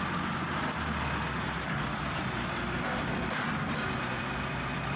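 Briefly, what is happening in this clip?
Diesel engines of a dump truck and a wheeled excavator running.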